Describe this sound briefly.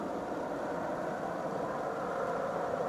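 Boeing 767-300ER jet engines on final approach and landing, a steady rumble and whine growing gradually louder as the airliner comes in.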